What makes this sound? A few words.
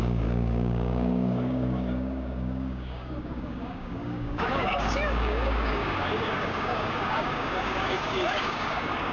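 car engine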